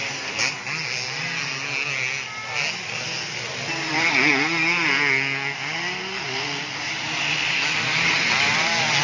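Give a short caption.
Dirt-bike engines revving hard as the racing motorcycles pass on the dirt circuit, their pitch rising and falling with throttle and gear changes, several bikes overlapping at times.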